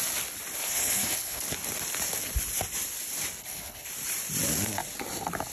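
Footsteps pushing through tall dry grass and brush, with steady rustling and scattered sharp twig snaps, the loudest snap about two and a half seconds in.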